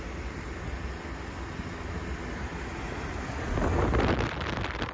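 A car on the move: low engine and road rumble with wind buffeting the microphone, swelling to a louder rush about four seconds in.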